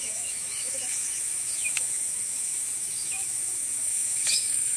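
Rural outdoor ambience: a steady high-pitched insect drone, crickets or cicadas, with scattered short bird chirps over it. Two brief sharp ticks, about two seconds in and again near the end.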